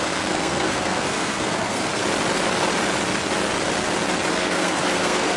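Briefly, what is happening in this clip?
Powered parachute's engine and propeller running steadily in flight.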